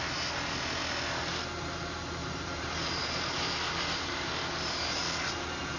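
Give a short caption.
Pedestal buffing machine switched on.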